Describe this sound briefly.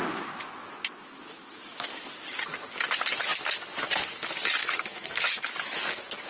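Shotgun shots at turkeys.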